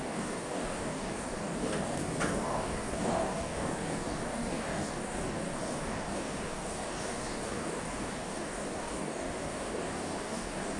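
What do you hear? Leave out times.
River current rushing and churning past rocks, a steady wash of water noise.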